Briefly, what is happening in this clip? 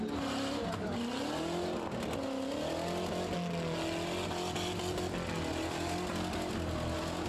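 Several demolition derby farm trucks' engines revving hard at the same time, their pitch repeatedly rising and falling as they accelerate and back off, over a steady noisy background.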